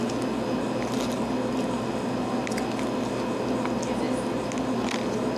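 Metal fork clicking a few times against a plastic food container while salad is scooped up, the sharpest click about five seconds in, over a steady background hum.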